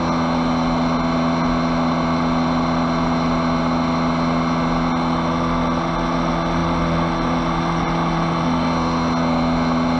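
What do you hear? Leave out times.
Pressure washer running steadily, driving a rotary surface cleaner that is pushed over block paving.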